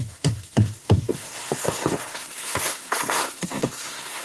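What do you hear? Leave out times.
Footsteps in snow.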